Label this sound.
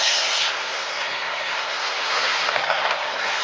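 ice skates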